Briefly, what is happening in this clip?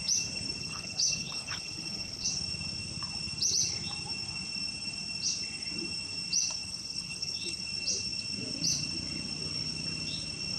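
Steady high-pitched insect drone.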